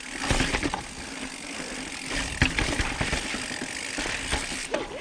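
Mountain bike rolling over sandstone slickrock: a steady tyre rumble with a few sharp knocks and rattles from the bike as it hits the rock.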